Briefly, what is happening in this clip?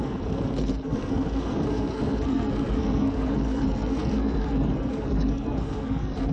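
Steady road noise from a moving ride: wind rumbling on the microphone over a steady low hum that holds one pitch throughout.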